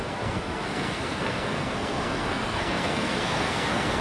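Whitewater rapid rushing and churning all around the kayak, a steady loud wash of water, with wind buffeting the camera microphone in an uneven low rumble.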